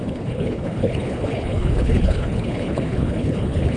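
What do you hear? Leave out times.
Steady low rumble of wind on the microphone mixed with sea water washing against jetty rocks.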